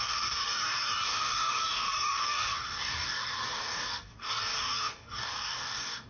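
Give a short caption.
Small electric RC skid steer loader's hydraulic pump and drive motors whining while its lift arms and bucket move.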